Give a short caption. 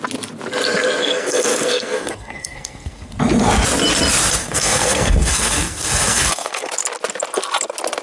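Whisky poured from small sample bottles into tulip-shaped tasting glasses: a bottle's screw cap twisted open.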